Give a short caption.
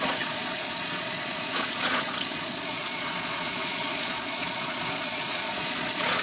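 Plastic packaging rustling and knocking as a bag of frozen shrimp is handled.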